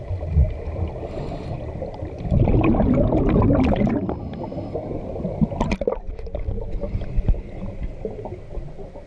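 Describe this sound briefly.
Scuba regulator breathing underwater.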